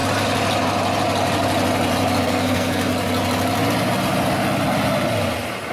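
Engine of a 1970 Chevelle Malibu pro street drag car idling steadily. Near the end its pitch sinks and the sound dies away.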